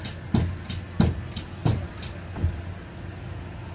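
Pogo stick bouncing on a stage floor: a thump with a sharp click about every two-thirds of a second, five bounces, stopping about two and a half seconds in.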